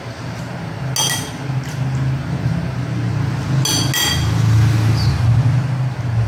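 Metal spoon clinking against a glass serving bowl, three short ringing clinks: one about a second in and two in quick succession near the middle.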